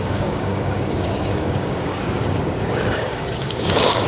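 Abu Garcia Revo baitcasting reel being cranked steadily to retrieve a lure, a faint low whir of the reel and rod handling, with one sharp click just after the start.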